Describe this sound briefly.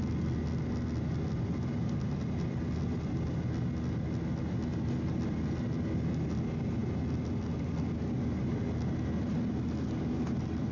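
Airliner cabin noise during the climb after takeoff: the jet engines and airflow make a steady low rumble, with a faint steady whine above it.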